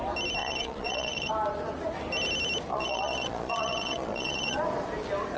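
A telephone ringing with a high, warbling double ring: three pairs of short rings.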